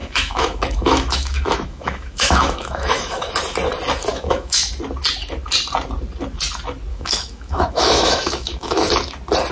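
A person chewing a mouthful of papaya salad with squid, shrimp and crab: wet mouth sounds with many irregular crisp crunches and clicks.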